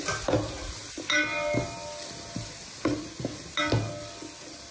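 A metal spoon clinking against a pan while chicken and vegetables are stirred as they fry, with a faint sizzle underneath. There are several sharp clinks, and two of them ring on briefly.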